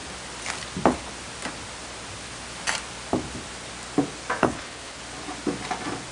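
Sparse light clicks and taps, about nine of them at uneven intervals, over quiet room tone.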